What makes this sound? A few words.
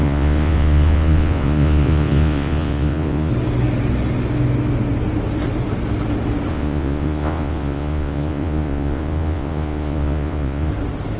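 road traffic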